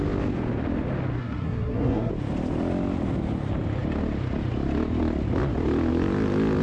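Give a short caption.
Motocross bike engine at full ride, revving up and easing off again and again through the gears as the bike accelerates and slows over a rough dirt track, heard from the rider's helmet camera.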